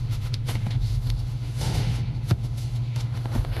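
Steady low hum of the vehicle running, with a few sharp light clicks as plastic HVAC damper parts are handled.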